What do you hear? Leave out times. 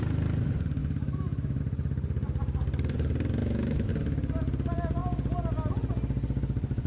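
Honda Twister's single-cylinder four-stroke engine, bored out to 288 cc with a 3 mm oversize piston, high compression for ethanol and a high-overlap cam, running through an aftermarket 969 exhaust. It runs loud and steady, with small changes in revs.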